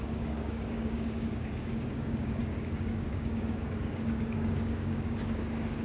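Steady engine hum at an even pitch over a low rumble.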